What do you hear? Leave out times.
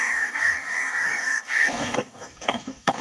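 Large flat metal ladle stirring chicken, tomato masala and fresh herbs in a big aluminium cooking pot: uneven wet stirring and scraping, with sharp knocks of the ladle against the pot.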